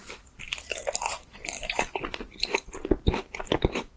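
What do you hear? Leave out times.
Close-miked biting and chewing of a matcha cream tart, the crisp pastry shell crunching. A steady run of small crunches and clicks.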